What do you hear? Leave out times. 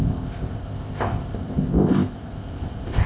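Kittens making irregular soft thumps and knocks as they jump on and off a cat tree and scamper across the floor, over a steady low hum.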